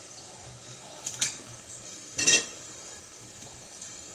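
Metal spoon clinking against an aluminium cooking pot twice, about a second apart, the second knock ringing briefly.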